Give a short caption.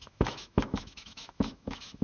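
Marker pen writing on flip-chart paper, a line of capital letters drawn in many short, irregular strokes.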